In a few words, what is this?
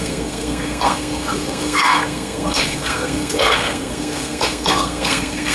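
frying pan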